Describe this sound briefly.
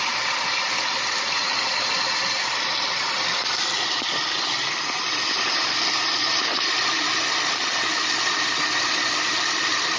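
Tap water running steadily from an RV faucet into the sink, with the camper's water pump running underneath.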